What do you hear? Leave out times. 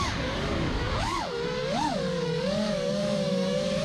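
FPV quadcopter's brushless motors and propellers whining, the pitch swooping up and down with quick throttle changes over rushing wind noise during fast flight.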